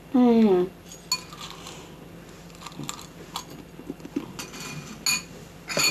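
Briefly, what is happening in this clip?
A metal spoon clinks against a breakfast bowl several times while eating.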